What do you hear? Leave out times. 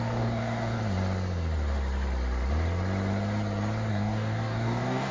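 Cummins diesel engine of a pickup truck revving up and down over and over under load as the truck is driven through a muddy field.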